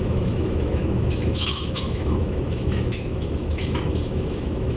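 Crab shells cracking and crackling as they are picked apart by hand, in scattered small sharp cracks with a louder burst about one and a half seconds in, over a steady low room hum.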